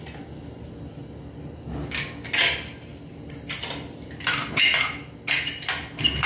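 Irregular sharp clicks, knocks and clatter of hard objects being handled and set down, about a dozen over the last six seconds, with a quick rattle near the end.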